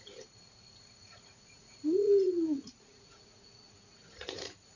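A person's closed-mouth "mmm" hum, one call about a second long that rises and falls in pitch, while tasting bakso broth from a spoon, followed near the end by a short slurp from the spoon.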